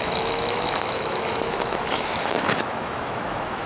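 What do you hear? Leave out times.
Insects chirping steadily in a high, even buzz over a soft outdoor hiss.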